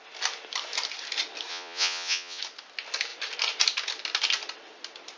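A metal spoon scraping and tapping as thick cake dough is spread into a tin lined with baking paper, with the paper rustling: a rapid, irregular run of short clicks and scrapes.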